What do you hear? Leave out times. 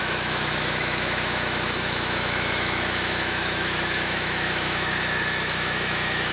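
Wood-Mizer LX150 band sawmill running steadily under load as its band blade cuts along a cherry log, the engine note even.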